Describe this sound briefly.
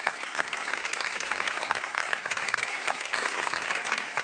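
Large audience applauding, many hands clapping in a dense, steady patter.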